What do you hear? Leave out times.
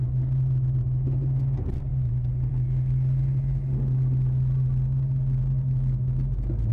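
A Dodge Charger's engine running at low speed and idling, heard from inside the car's cabin as a steady low engine note.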